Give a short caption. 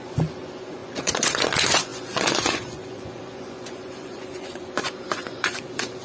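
Oracle card deck being shuffled by hand.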